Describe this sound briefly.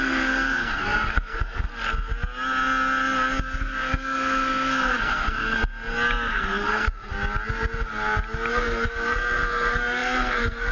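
600-class racing snowmobile engine held at high, steady revs as the sled skims across open water, its pitch dropping and climbing back several times as the throttle eases and opens again. Wind buffets the helmet-mounted microphone throughout.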